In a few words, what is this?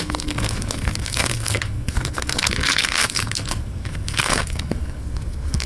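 foil wrapper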